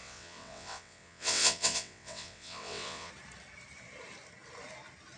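A metal ladle stirring a thin chicken curry in a large metal cooking pot, knocking against the pot's side in a quick cluster of sharp clinks about one and a half seconds in, with softer stirring sounds after.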